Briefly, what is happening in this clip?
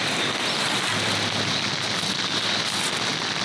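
Nylon fabric of a Nidogen Octagon Max pop-up hub tent rustling and flapping as it is unfolded and pushed into shape.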